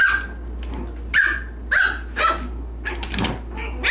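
Small dog barking in sharp, short yaps, about five or six in four seconds, while playing with another dog.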